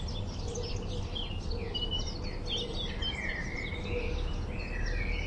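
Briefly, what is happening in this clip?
A flock of house sparrows chirping, many short chirps overlapping in a busy chatter.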